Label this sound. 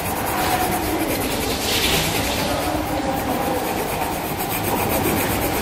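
pencil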